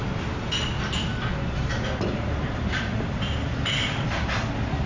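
Restaurant background: a steady low rumble with scattered clinks and knocks of dishes, glass and cutlery, one sharper knock about halfway through.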